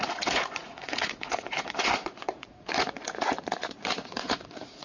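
Foil booster-pack wrapper crinkling and tearing as it is pulled open by hand, in irregular crackles. The loudest is about two seconds in, and it dies down near the end.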